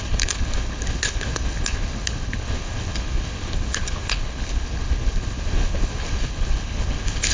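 A handful of faint, sharp crackles of dry leaf litter and twigs under a red fox's paws as it steps and sniffs close by, bunched in the first half and then falling away.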